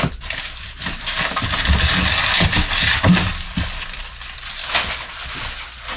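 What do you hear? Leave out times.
Frozen meat packages wrapped in butcher paper being handled inside a chest freezer: irregular paper rustling and crinkling, with a few hard knocks as the frozen bundles bump each other and the freezer walls.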